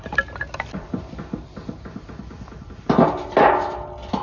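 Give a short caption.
Firewood sticks knocking and clunking against the inside of a perforated stainless-steel washing-machine drum, with a short metallic ring after the loudest knocks, about half a dozen sharp hits in all.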